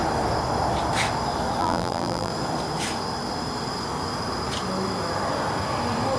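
Night insects, crickets, trilling as one steady high-pitched tone, with a few faint clicks about a second and a half, three, and four and a half seconds in.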